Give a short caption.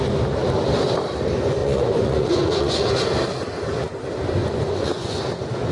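BNSF double-stack intermodal container cars rolling past close by: a steady rumble of steel wheels on rail, with scattered light clacks and wind noise on the microphone.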